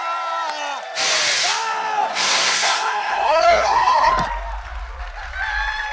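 Several people laughing and shrieking loudly in high, wavering voices, with two short bursts of hissing noise about one and two and a half seconds in.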